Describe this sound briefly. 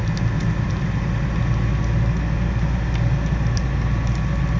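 Fire engine's diesel engine running steadily with its pump feeding the hose line, a constant low rumble.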